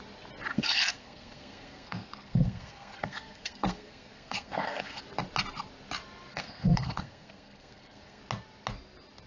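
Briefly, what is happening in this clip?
A metal spoon scraping and tapping against a metal baking tin as sticky sago pearl mixture is spread and pressed flat. Irregular short scrapes and clicks.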